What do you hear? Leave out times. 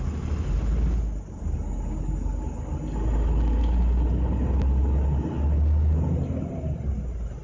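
Vehicle moving slowly down a street: a steady low engine and road rumble, heard from inside the vehicle.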